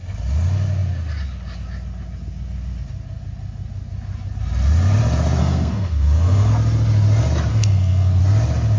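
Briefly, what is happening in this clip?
Modified Jeep rock crawler's engine revving as it climbs a rock ledge.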